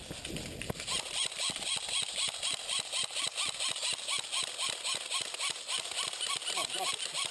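Airsoft guns firing: a rapid string of sharp shots, about six a second and slightly uneven, starting about a second in.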